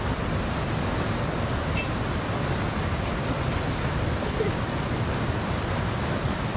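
Steady rush of a fast-flowing mountain river, with a couple of faint clicks.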